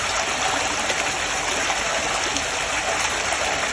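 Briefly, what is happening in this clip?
Shallow stream water running in a sheet over a sloping rock face and splashing down a small rocky cascade: a steady, even rushing.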